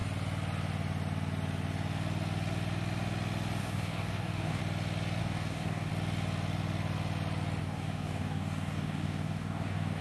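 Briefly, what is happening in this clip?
Toro TimeCutter zero-turn riding mower's engine running steadily as the mower is driven across the lawn.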